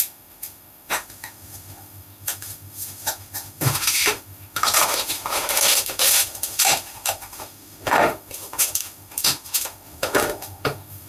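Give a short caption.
Thin clear plastic pots and lids being handled: scattered clicks, snaps and crinkles as lids are pulled off and cups pressed onto a stack.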